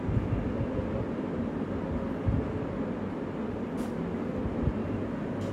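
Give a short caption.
A steady low background rumble, like a running machine or distant traffic.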